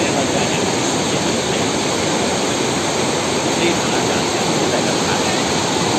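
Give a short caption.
Fast muddy floodwater rushing steadily through and past a broken stone arch bridge: a continuous, even rushing noise.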